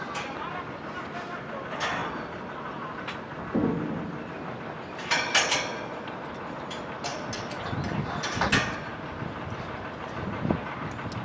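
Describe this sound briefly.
Steady outdoor background noise with scattered sharp clicks and knocks.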